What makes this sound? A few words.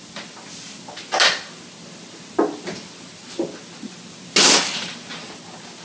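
spitting water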